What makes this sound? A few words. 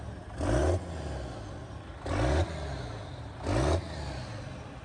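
truck engine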